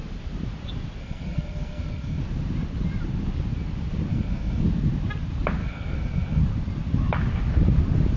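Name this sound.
wind noise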